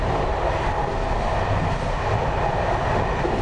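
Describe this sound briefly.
Train running steadily along the track, heard from inside: a continuous rumble of wheels on rail.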